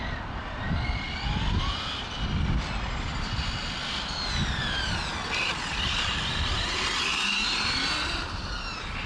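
Radio-controlled car's motor whining, its pitch sliding up and down as it speeds up, slows and passes, loudest about three-quarters of the way through. A low rumble of wind on the microphone runs underneath.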